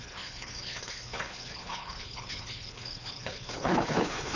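Crickets chirping steadily in the background, then near the end a short cluster of thuds and rustles as books tumble onto the cobblestones.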